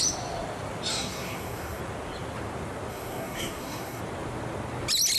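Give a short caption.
Short high-pitched bird chirps over a faint steady outdoor hiss.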